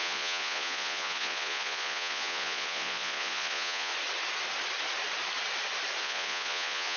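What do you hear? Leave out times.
Steady rain falling: an even hiss full of separate drop hits, with no change in strength.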